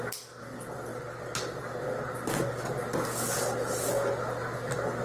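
Cardboard shipping box being handled and opened with a small hand tool: scattered knocks and taps on the cardboard, about six in all, with a short scraping rasp a little past the middle as the packing tape is worked at.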